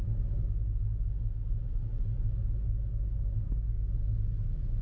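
Passenger ferry's engines running steadily under way, a continuous low rumble with a steady hum.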